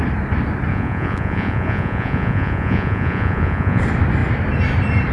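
G22-class diesel-electric locomotive hauling passenger coaches as it approaches: a steady low engine rumble mixed with the rolling of the train on the rails, growing a little louder toward the end.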